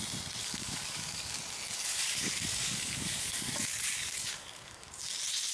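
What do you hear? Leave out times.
Rabbit searing in a frying pan over an open wood fire: a steady hissing sizzle with the fire crackling and bursts of low rumbling.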